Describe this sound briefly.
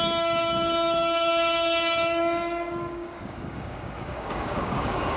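Electric locomotive horn sounding two long blasts.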